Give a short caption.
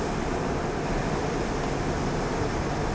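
A car driving along a road, heard from inside the cabin: steady engine and tyre noise.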